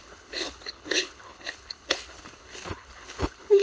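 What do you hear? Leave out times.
Close-miked crunching and chewing of raw cucumber: a long run of crisp crunches, with a few louder ones along the way.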